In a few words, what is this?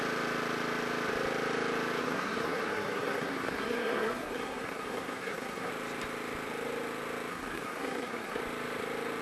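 engine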